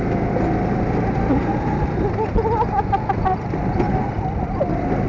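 Go-kart engine running at speed, heard from the driver's seat, its note holding a steady pitch that drops away briefly about three and a half seconds in and then returns, over a constant low rumble.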